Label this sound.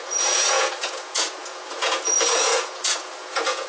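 cordless drill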